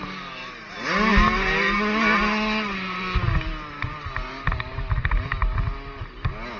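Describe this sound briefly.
KTM 65 two-stroke motocross engine being raced, heard from the rider's helmet: its pitch climbs through each gear and drops again on the shifts and off the throttle, over and over. Short low thumps come through from the rough track.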